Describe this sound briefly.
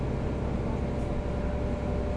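Mercedes-Benz O530 Citaro Facelift city bus under way, heard from inside the passenger cabin: engine and drivetrain running with a steady low rumble. Its note shifts up and down as the bus changes speed.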